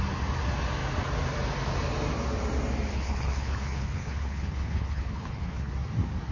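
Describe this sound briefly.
Road traffic on a wet street: vehicles passing with tyre noise on the wet road surface, swelling and fading several times over a steady low rumble.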